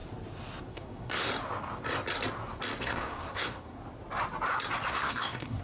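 A nearly empty bottle of liquid craft glue being squeezed, its tip drawn across patterned paper, making irregular short scratchy bursts.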